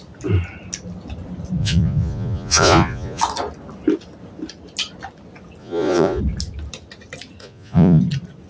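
Close-up eating sounds from people eating rice and chicken wings by hand: wet chewing and lip smacks, fingers squishing and mixing rice on plates, and small clicks, with one louder sharp noise about two and a half seconds in.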